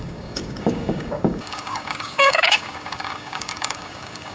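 A 2 mm hex key working a small bolt on a gimbal's motor mount: light metal clicks and ticks, with one short, high squeak about halfway through.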